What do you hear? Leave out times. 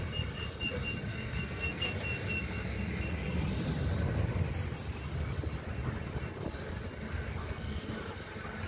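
Tank cars of a long crude-oil unit train rolling past, with a steady low rumble of steel wheels on the rails.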